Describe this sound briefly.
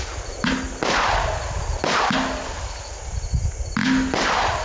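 Cutting Edge 'Hardcore' 200-gram, 16-shot consumer firework cake firing shot after shot.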